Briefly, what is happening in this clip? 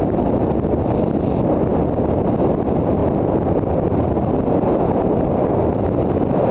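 Steady wind rush on the microphone of a Honda CB400 Super Bol d'Or motorcycle riding at an even speed, with its inline-four engine running underneath.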